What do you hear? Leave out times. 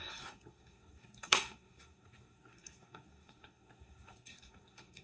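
A person chewing food close to the microphone, with many small wet clicks.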